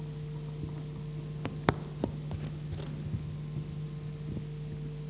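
Steady electrical hum from the hall's sound system, with a few faint clicks and knocks; the sharpest click comes about two seconds in.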